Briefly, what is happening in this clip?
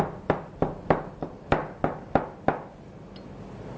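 Kitchen knife chopping through strips of soft gnocchi dough.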